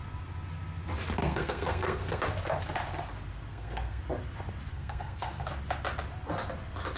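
Yorkshire terrier's paws in dog boots pattering quickly on a laminate floor as it runs, in irregular bursts of taps, with a sharp knock about one and a half seconds in.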